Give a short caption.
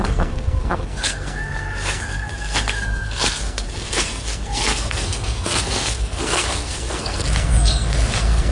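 Hens and young chickens clucking and calling.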